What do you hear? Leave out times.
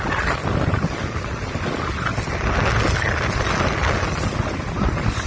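Wind buffeting the microphone over splashing, sloshing water in the shallows, with no speech.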